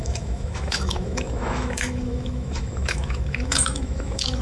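Close-up mouth sounds of a person chewing soft sweet bread with cheese and chocolate filling, with sharp wet smacking clicks about once a second.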